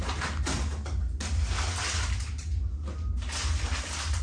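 Granulated sugar poured into a storage container: a grainy hiss that swells and fades several times, over a steady low hum.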